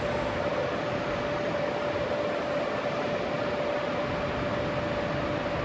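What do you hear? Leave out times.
SNCB class 13 electric locomotive standing at the head of its train, its cooling blowers and auxiliaries running with a steady noise and a steady mid-pitched whine.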